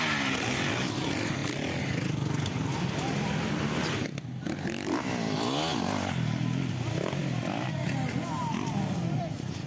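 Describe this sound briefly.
Motocross dirt bike engines running around the track, their pitch rising and falling repeatedly as the riders work the throttle, with people's voices mixed in.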